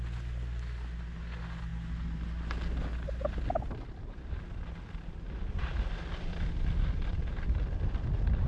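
Wind buffeting the microphone of a skier's camera during a run, mixed with the hiss of skis on snow. It grows louder from about five and a half seconds in.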